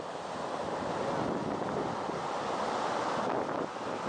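Heavy storm surf breaking and rushing over rocks and sand, a continuous churning roar, with wind buffeting the microphone. A louder burst comes about three and a half seconds in.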